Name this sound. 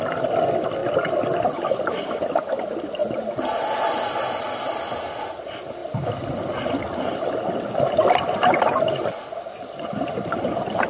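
dial tone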